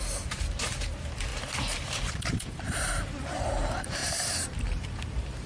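Hands handling freshly grilled fish and the leaves and bamboo sticks around it: short rustles and scrapes, with two sharp clicks about two and a half seconds in, over a low steady rumble.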